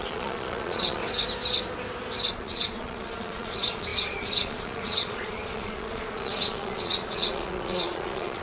Recorder placed in garden tree in amongst bees. Birds in the background.
England, United Kingdom, 16 June 2022